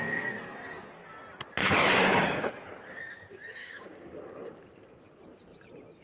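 A single gunshot from a hunter's gun about two seconds in: a sharp crack with a short echo that dies away over most of a second.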